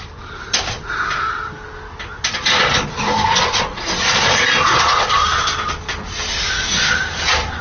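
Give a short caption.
An aluminium ladder scraping, rubbing and knocking against the dome's wooden struts as it is shifted.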